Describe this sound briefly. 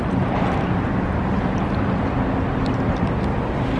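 Steady rumbling rush of wind on the microphone and the swollen river's moving water, with a faint engine-like hum underneath.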